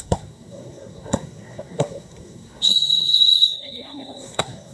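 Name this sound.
volleyball game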